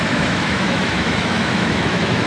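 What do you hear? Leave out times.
Steady hubbub of a crowded exhibition hall: many distant voices and footsteps blending into an even wash of noise.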